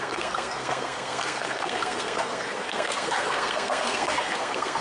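Lagoon water lapping gently with small irregular splashes and trickles, and a faint low hum in the first half.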